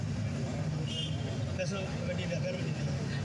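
Open-air street ambience: a steady low rumble of road traffic with faint, indistinct voices.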